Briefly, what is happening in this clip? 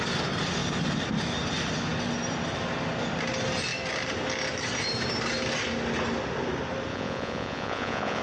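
Volvo 250 and Hitachi KMC 400 demolition excavators working a rubble pile: diesel engines and hydraulics running with a steady hum, steel buckets scraping and clanking on broken concrete.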